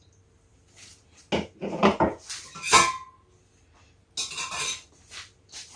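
Kitchen things clinking and knocking as they are handled on a countertop, in several short clusters spread over a few seconds.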